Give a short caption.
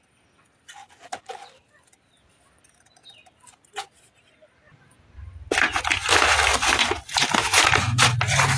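A paper courier mailer bag crinkles in short bursts as it is handled.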